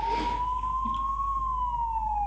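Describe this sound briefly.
Siren wailing slowly.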